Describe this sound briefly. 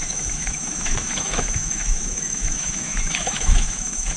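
Streamside forest ambience: a steady high-pitched insect drone throughout, with scattered bird calls and a few sharp clicks over a low rumble.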